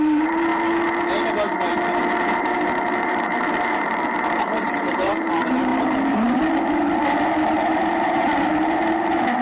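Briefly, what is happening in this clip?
EMG loudspeaker playback of classic neuromyotonic discharges: a loud, continuous high-pitched whine like a Formula 1 car's engine, with brief drops in pitch now and then. It is the very high-rate (up to about 250–300 Hz) spontaneous motor-unit firing of neuromyotonia.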